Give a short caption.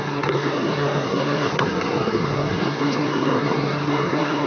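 Twin outboard motors of a large pontoon houseboat running steadily as it cruises by, a low even drone.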